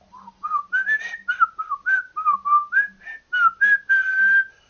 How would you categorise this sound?
Sound effects > Human sounds and actions